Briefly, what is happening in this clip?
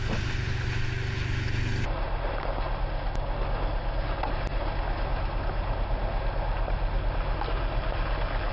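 Rushing, splashing water from a boat's breaking wake, with wind buffeting an action camera's microphone and a heavy low rumble underneath.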